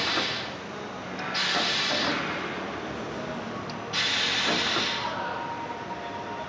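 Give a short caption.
Gabion wire-mesh machine running with a steady mechanical din.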